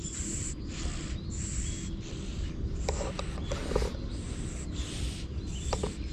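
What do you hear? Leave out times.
Tabby-and-white cat purring in a steady low rumble while its head is stroked, close to the microphone, with birds chirping faintly in the background.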